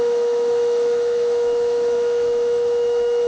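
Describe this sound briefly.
Vacuum cleaner running steadily, a constant high motor whine over rushing air, as it sucks air through its hose from a homemade vacuum shoe in a first suction test.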